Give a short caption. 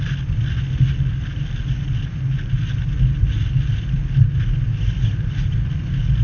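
Steady low rumble of a car driving along a city street, a mix of engine and tyre-on-road noise.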